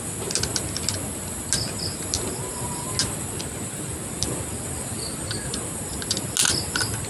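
Small glass bottles clicking lightly against one another as they are shifted about in a hand: scattered sharp clicks, the loudest a quick double click about two-thirds of the way through.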